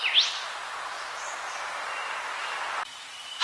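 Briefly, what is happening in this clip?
Wattlebird calling: a quick run of short, sharply rising notes.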